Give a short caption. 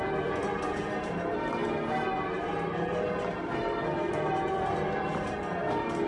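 A set of bells ringing continuously, many strokes following each other closely so that the tones overlap.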